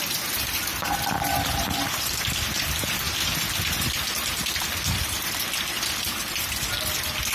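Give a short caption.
Steady rainfall at night, individual drops ticking on hard surfaces over a continuous hiss of rain.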